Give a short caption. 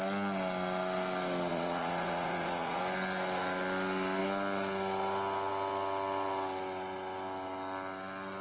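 3W 56iB2 twin-cylinder petrol engine and propeller of a large radio-controlled aerobatic plane running at hovering throttle, its pitch wavering slightly with small throttle changes.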